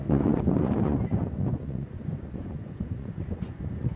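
Wind buffeting the camcorder microphone: a loud low rumble that starts suddenly, is strongest in the first second and a half, then eases off a little.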